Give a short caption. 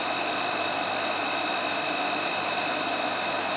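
Steady hum and hiss from an idling safari vehicle engine.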